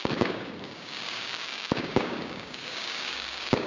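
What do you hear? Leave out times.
Aerial fireworks going off: about five sharp bangs of bursting shells, some in quick pairs, over a steady crackling.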